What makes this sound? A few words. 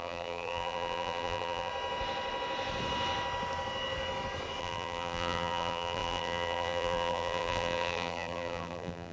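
telescope mount motor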